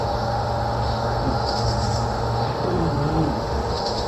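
Steady electrical hum, with an insect chirping in two short pulsed trills, one about two seconds in and one near the end.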